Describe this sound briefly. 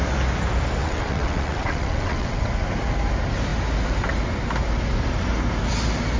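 Busy city road traffic: buses and cars running past at a wide intersection as a steady low rumble.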